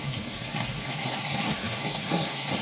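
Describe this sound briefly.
Chopped vegetables sizzling in oil in a pan with a steady hiss, stirred with a wooden spatula that scrapes and knocks against the pan now and then.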